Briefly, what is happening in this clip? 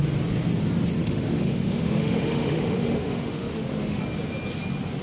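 Town street traffic: motorcycles and motorized tricycles running and passing, a steady low engine rumble.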